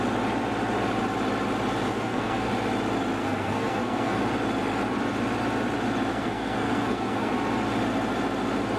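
Massey Ferguson 385 tractor's diesel engine running steadily while the tractor drives across a field.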